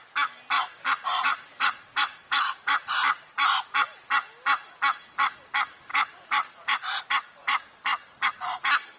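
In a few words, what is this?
goose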